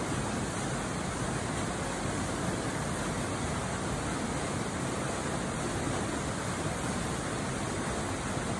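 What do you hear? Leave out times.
Waterfall pouring into a flooded cave passage at high water, a steady, loud rush of falling and churning water with spray.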